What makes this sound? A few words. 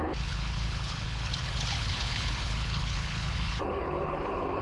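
tractor engine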